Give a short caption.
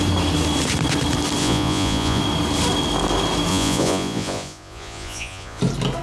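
Hands massaging a man's head and neck, with faint handling sounds and three sharp clicks over a steady electrical hum.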